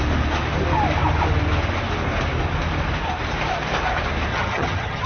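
A hand swiping at a hanging cloth shirt to brush off cat hair, with two sharp slaps near the end. Underneath is a low steady hum with faint bird chirps.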